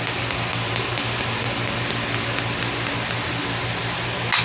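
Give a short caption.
Small hard-plastic toy comb handled with faint light ticks.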